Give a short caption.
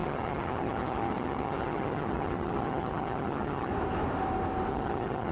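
Osaka Metro 25 series subway train running through a tunnel, heard from inside the car: a steady rumble of wheels on rail with a motor whine.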